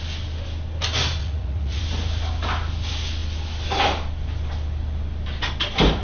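Steady low hum of room tone, with several short rustling or knocking noises and a sharp thump about five and a half seconds in, after which the hum drops away.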